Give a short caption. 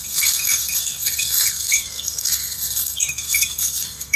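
Goats browsing through dry brush: repeated rustling, crackling and snapping of twigs and leaves as they pull at the shrubs and push through the undergrowth, with faint short high-pitched tones throughout.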